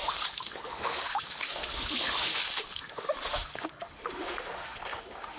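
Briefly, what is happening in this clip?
Kayak paddle strokes in a steady rhythm: the blades dipping and pulling through the water.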